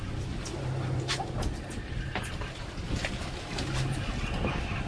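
Suzuki outboard motors idling with a steady low hum, under the rush of wind and water, with a few sharp clicks scattered through.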